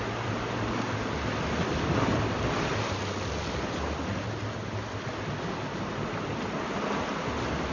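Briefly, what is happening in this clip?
Sea waves washing and breaking against shoreline rocks, swelling and easing, with wind buffeting the microphone.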